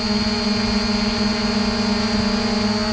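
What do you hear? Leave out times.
Quadcopter drone's electric motors and propellers running steadily while it hovers, heard from the drone's own camera: a loud, even buzz with a low hum and a high whine held at a steady pitch.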